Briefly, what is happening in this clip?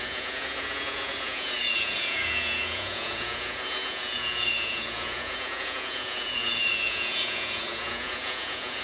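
12-amp angle grinder on a homemade copy-lathe carriage cutting into a spinning wooden spindle: a loud high whine over a rasping cut. The whine falls and rises in pitch again and again as the grinder is worked along the turning wood.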